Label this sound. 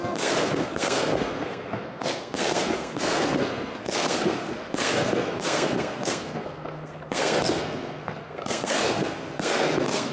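firework battery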